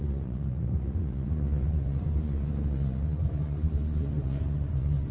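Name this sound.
billiard balls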